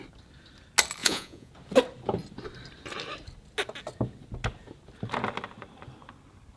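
Scattered sharp clicks and clinks of small hard objects on a tabletop, the loudest about half a second in.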